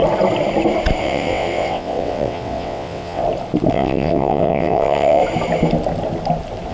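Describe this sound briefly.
A scuba diver breathing through a regulator underwater.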